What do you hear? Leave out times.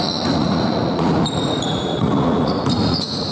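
Indoor basketball play: a ball bouncing on a wooden court and players' running footsteps, echoing in a large gym hall.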